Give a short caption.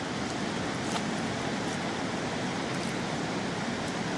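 Steady rush of river water.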